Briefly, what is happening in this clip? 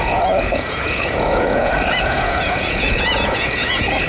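A chorus of frogs croaking, many short calls overlapping throughout, over two steady high-pitched tones.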